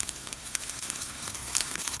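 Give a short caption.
Wood campfire crackling densely, a constant stream of sharp pops and ticks over a hiss.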